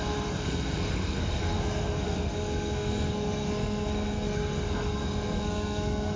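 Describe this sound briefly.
Ship's steering gear machinery running in the steering gear room: a steady hum with several constant tones over a low machinery noise.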